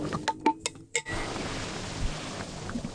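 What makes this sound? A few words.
pouring liquid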